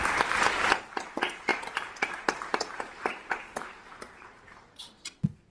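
Audience applause, dense at first and thinning into scattered claps that die away over about four seconds, with a single thump near the end.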